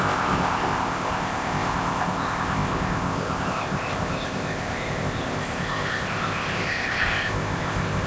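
Outdoor seafront ambience: a steady low hum with distant voices, and a quick series of short bird calls in the middle.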